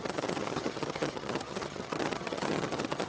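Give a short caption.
Fireworks and firecrackers going off in a dense, continuous barrage of crackles and bangs, many overlapping, with no let-up.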